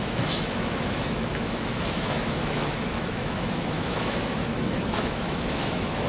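Sea swell washing along the ship's side and around an approaching passenger tender, with wind buffeting the microphone. A steady low hum runs underneath.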